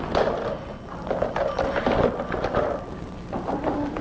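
Hurried footsteps with a run of irregular knocks and clatters.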